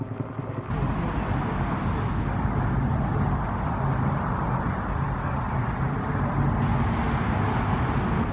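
Engine running steadily with a low rumble, under a wash of outdoor noise; it starts abruptly about half a second in.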